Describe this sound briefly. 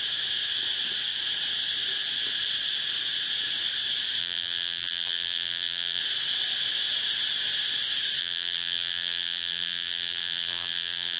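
Steady insect chorus: a continuous, even, high-pitched buzzing drone that does not change.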